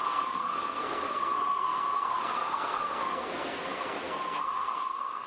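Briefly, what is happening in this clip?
Iceboat runners skimming over ice at speed.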